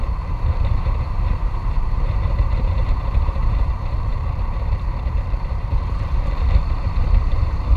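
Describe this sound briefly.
Motorcycle engine running steadily while riding, with a heavy, flickering wind rumble on the microphone.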